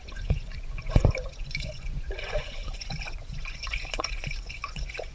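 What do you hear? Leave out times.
Pool water picked up by a GoPro Hero 4 Black in its waterproof housing.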